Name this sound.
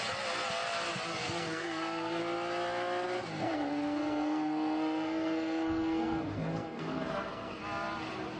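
race car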